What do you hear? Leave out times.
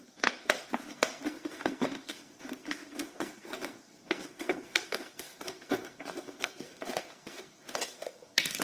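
Scissors cutting through the thin plastic wall of a 2-litre soda bottle: a fast, irregular run of snips with the plastic crackling and crinkling.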